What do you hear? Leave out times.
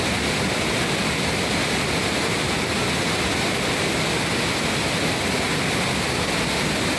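Waterfall and rushing mountain stream: a steady, unbroken rush of water.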